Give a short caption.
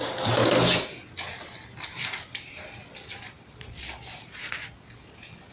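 Handling noise.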